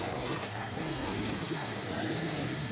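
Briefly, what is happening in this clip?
A motorcycle engine running as a dirt bike rides along a muddy trail, its pitch rising and falling, over a steady noisy background. Indistinct voices are mixed in.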